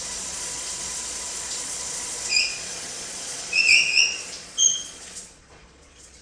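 Shower spray hissing steadily behind the curtain. Three short high-pitched squeals come from the shower plumbing, and then the spray cuts off near the end.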